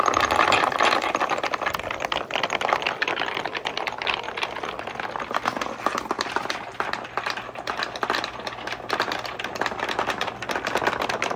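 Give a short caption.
Marbles clicking and rattling down a wooden water marble run amid running water.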